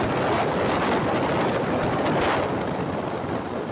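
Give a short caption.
Loud, steady wind rush buffeting a phone microphone on a moving motorcycle, blended with engine and road noise.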